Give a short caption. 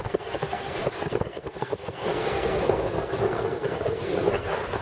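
Motorboat under way.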